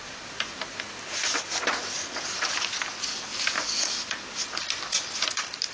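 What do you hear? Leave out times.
Sheets of drawing paper being handled and lifted from a taped board: irregular crackles, sharp clicks and short rustles of paper.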